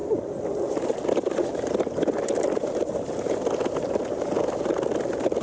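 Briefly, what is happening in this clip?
Steady rush of wind on the microphone and tyre noise from a gravel bike riding along.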